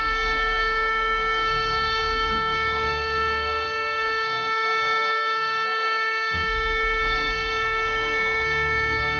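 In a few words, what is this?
siren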